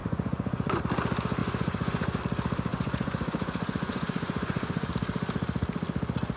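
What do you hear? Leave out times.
Small gas-engine water pump running steadily, feeding a high banker.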